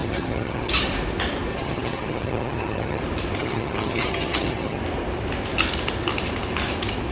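Plastic wrapping crinkling and crackling in irregular bursts as a new Samsung Galaxy Z Flip4 phone is unwrapped by hand, over a steady room hum.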